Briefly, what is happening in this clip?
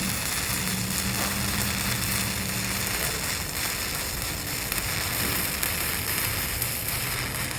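Shielded metal arc (stick) welding.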